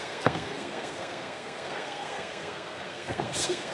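Arena crowd murmur around a boxing ring, broken by a sharp smack about half a second in and a couple of thuds with a short hiss near the end, typical of gloved punches landing and a boxer's sharp exhale.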